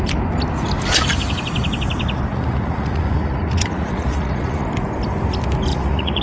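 Steady low rush of wind over the microphone on open water, with a few sharp clicks from handling the rod and spinning reel during a cast. Twice there is a short run of quick, high, evenly spaced ticks, about ten a second.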